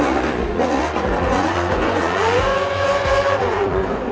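A V8 drift car at full drift: the engine revving up and down, climbing to a held high pitch in the middle and dropping toward the end, with the tyres squealing under it.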